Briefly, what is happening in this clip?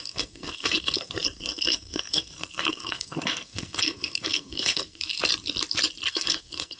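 Close-miked ASMR biting and chewing of a double cheeseburger, with soft bun and cheese giving dense wet mouth sounds.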